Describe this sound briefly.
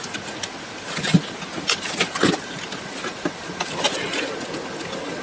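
Scattered sharp clicks and taps of a hand tool working at a metal speaker grille plate, breaking up the melted plastic stakes that hold the grille on.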